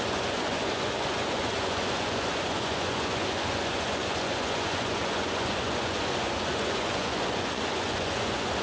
Route du Châtelard, Liddes, Suisse - Torrents DAron in winter
A little river in Wallis (Swiss) under the ice and snow. A cold day -10c (14F). Record with a Zoom and rework at home.